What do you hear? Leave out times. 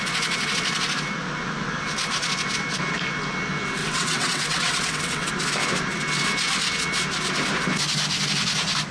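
Small paint roller rolling paint back and forth over plywood: a faint, quick, rasping rub in runs of strokes, with brief pauses.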